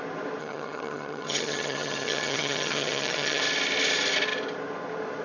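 Wood lathe running steadily while a turning gouge skims the cured epoxy coating off the urn's foot back to bare wood. About a second in, the cut bites and gives a loud hiss of shavings for about three seconds, then eases off to the lathe's hum.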